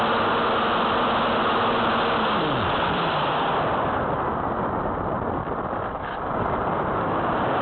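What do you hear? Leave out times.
Wind rushing over the wing-mounted keychain camera of an Easy Glider Pro electric motor glider in flight, over the steady hum of its electric motor and propeller.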